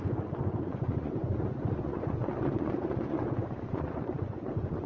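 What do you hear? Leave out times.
Wind buffeting the microphone on the deck of a fishing trawler, over a steady engine drone and the rush of rough sea.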